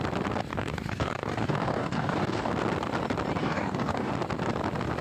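Wind buffeting the microphone of a moving motorcycle, mixed with the bike's engine and road noise, loud and steady throughout.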